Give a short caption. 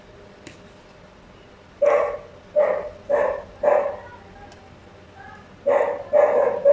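A dog barking over and over.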